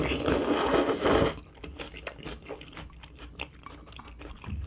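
A loud slurp of stir-fried jjamppong noodles drawn into the mouth, lasting about a second and a half, followed by close-up wet chewing with many small clicks.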